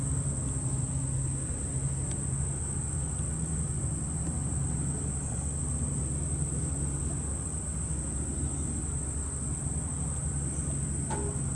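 Steady high-pitched insect chorus from the surrounding grass and trees, with a low steady hum beneath it and a faint tick or two of handling.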